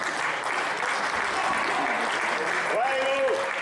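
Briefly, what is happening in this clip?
Table tennis ball clicking sharply off bats and table.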